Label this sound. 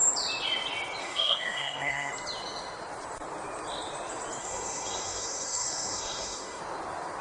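bird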